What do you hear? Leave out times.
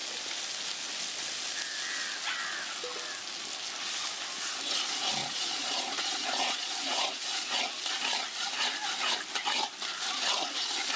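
Masala with freshly added onion paste sizzling steadily in a large kadai.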